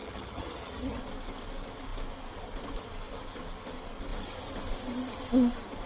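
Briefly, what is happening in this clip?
Swarm of honeybees buzzing in a steady hum, close by, as a dense cluster crawls over the mouth of a wooden log hive.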